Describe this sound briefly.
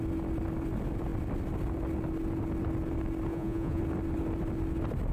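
Motorcycle riding at a steady speed: a loud rush of wind buffeting the microphone over the engine's steady note.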